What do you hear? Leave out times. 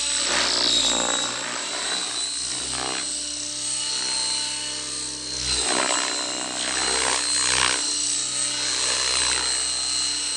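Fusion 50 radio-controlled model helicopter flying, its engine and rotors running with a steady high whine, the sound swelling and fading as it passes back and forth.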